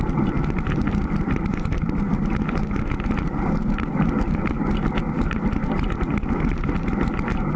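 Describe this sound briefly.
Steady low rolling noise of a Surly Moonlander fat-bike being ridden over snow, picked up by a camera travelling on the ride.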